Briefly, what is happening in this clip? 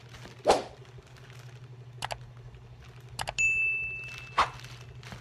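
A plastic courier pouch is handled and crinkled on a wooden table, with a few sharp clicks and taps.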